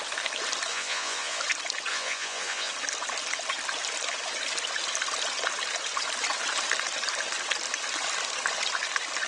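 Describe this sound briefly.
Running water trickling and burbling steadily, an even stream-like rush full of tiny splashes, with no rise and fall.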